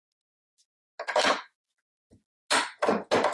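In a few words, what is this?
reed profiler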